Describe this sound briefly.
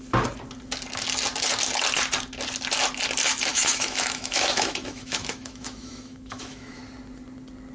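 A sealed hockey card box being handled and opened: scattered clicks and knocks of cardboard and plastic on the table.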